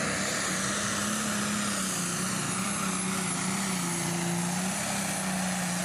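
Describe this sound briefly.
Turbocharged diesel engine of a Light Super Stock pulling tractor running flat out under load while dragging the sled, a steady high turbo whistle over a deep engine note.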